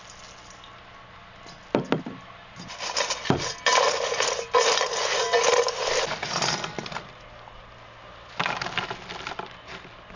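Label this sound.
french fries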